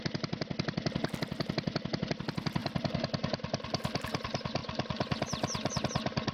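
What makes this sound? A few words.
tractor engine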